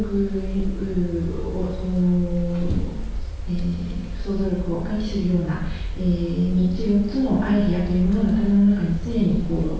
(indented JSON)
{
  "title": "yokohama, kaat theatre, public interview",
  "date": "2011-07-01 12:21:00",
  "description": "Inside the big studio of the KAAT Theatre (Kanagawa Arts Theater). A female japanese translator translating the answers of french choreographer and dancer Fabien Prioville after a show of his solo performance Jailbreak Mind.\ninternational city scapes - topographic field recordings and social ambiences",
  "latitude": "35.45",
  "longitude": "139.65",
  "altitude": "19",
  "timezone": "Asia/Tokyo"
}